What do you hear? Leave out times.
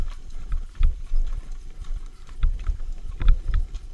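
Mountain bike rattling and clattering down a rocky trail, with many sharp knocks as the wheels hit stones. Heavy wind rumble buffets the helmet camera's microphone.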